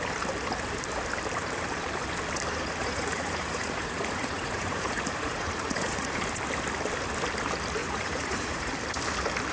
Vilkabrukiai, Lithuania, soundscape with VLF
Standing in the middle of the road with VLF receiver. distant streamlet, car passing by and distant lightnings cracklings on VLF...